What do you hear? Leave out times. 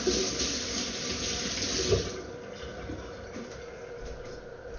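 A water tap running into a sink.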